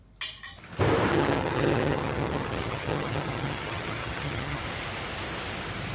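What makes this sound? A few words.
thunderstorm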